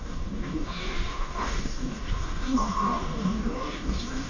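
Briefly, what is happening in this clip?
Goats bleating repeatedly, with many short high chirps scattered throughout.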